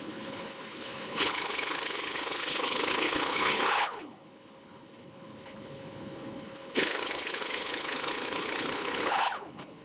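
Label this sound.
impact wrench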